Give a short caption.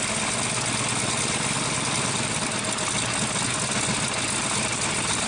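Jacobs R-755 seven-cylinder air-cooled radial aircraft engine running steadily and turning its propeller.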